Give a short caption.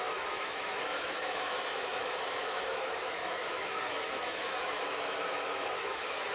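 Handheld hair dryer running steadily, blowing onto hair.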